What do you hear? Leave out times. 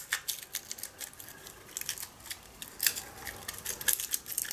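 Rapid small clicks and scrapes of hands pressing a worn crystal microphone's housing and insert back together.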